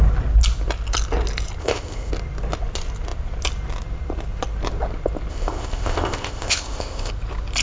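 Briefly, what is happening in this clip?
A person chewing and biting into crispy lechon kawali (deep-fried pork belly) close to the microphone.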